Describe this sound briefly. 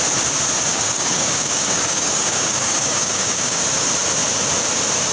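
Waterfall pouring over rocks into a pool: a steady, loud rush of falling water with a bright hiss.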